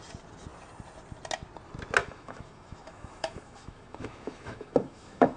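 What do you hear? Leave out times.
Small plastic clicks and knocks of a Wi-Fi router and its cable plugs being handled, unplugged and fitted. About half a dozen sharp clicks are scattered through the quiet.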